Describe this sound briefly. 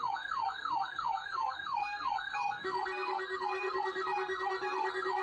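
NOAA weather radio receivers going off with their alert alarms for a Required Weekly Test.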